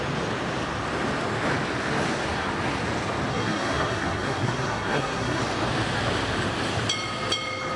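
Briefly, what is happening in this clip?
TFS low-floor trams running along street track, steel wheels on rails, with a steady rumble.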